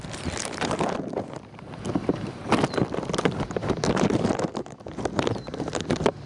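Strong gusty wind buffeting the microphone, rising and falling in uneven surges with sharp thumps. A few short, high, falling chirps sound faintly over it.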